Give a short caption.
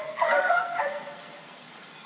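Hunting dogs baying in the distance.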